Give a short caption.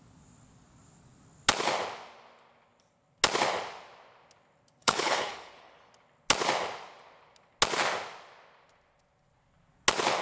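Ruger-57 pistol firing 5.7×28mm rounds, seventeen single shots.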